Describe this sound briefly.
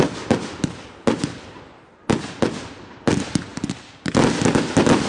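Daytime fireworks in a dense barrage of launches and air bursts: rapid bangs and crackling.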